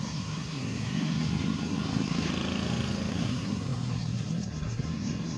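A motor vehicle's engine running steadily nearby, a low hum that grows a little louder after about a second and eases off later. Quick, high bird chirps come in near the end.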